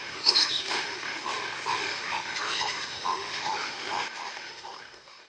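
A chorus of wild animal calls over a dense high-pitched background hum of calls, with repeated short calls and a high chirp about half a second in, fading out near the end.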